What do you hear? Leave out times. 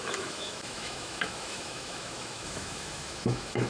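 A wooden-handled tool knocking against a part on a small engine's metal housing: a faint click.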